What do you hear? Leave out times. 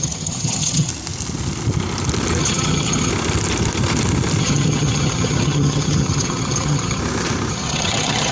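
Mahindra 595 Turbo tractor's diesel engine running quietly, with scattered knocks.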